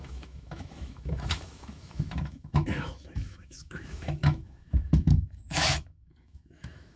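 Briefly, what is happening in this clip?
Scattered knocks and thumps of a plywood drawer, its metal drawer slide and a cordless drill being handled on a wooden floor while the slide is refitted.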